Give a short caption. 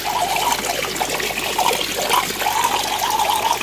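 Water trickling and splashing steadily in a pump-fed recirculating tank for holding tubifex worms, where the returning water falls onto the worm tank and drains away.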